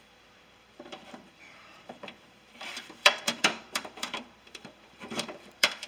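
A string of irregular clicks and knocks, starting about a second in and loudest from about three seconds on: hands working inside a Ford E350 van's sheet-metal rear cargo door, handling the power door lock actuator and its wiring.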